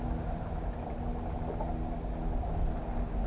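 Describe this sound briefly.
Steady low motor hum from the bass boat, several even tones over a low rumble, unchanging.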